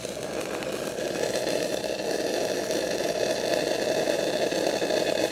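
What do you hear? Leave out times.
Stick-welding arc burning a tack weld on a pipe joint with a 6010 electrode.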